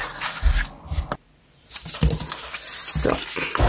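A sheet of card being handled and folded by hand: light rustling and soft taps, with a brief total dropout a little over a second in, and a louder rustle followed by a low thump near the end.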